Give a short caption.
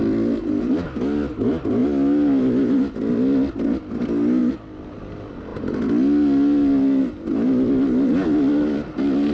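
Yamaha YZ250X two-stroke single-cylinder engine revving up and down under a riding throttle, opened and chopped again and again.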